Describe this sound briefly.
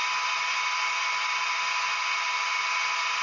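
Sieg SX2P mini mill spindle running a 3 mm end mill through brass: a steady, loud whine made of many high tones.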